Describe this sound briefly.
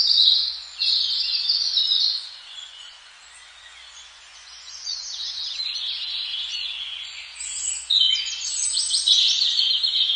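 Many birds chirping and singing together in a dense, busy chorus.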